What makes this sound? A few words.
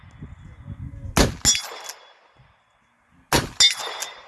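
rifle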